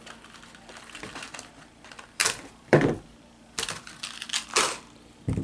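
Crinkling of a plastic blister pack of aluminium craft wire and a few sharp clicks from about halfway through, as a short length of wire is pulled out and snipped off with wire cutters.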